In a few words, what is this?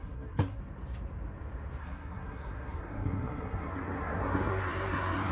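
vehicle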